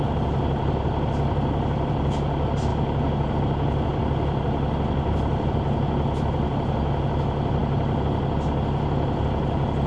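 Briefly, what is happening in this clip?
Caterpillar C9 ACERT diesel engine of a 2004 Neoplan AN459 articulated transit bus running steadily, heard from a rear seat inside the bus.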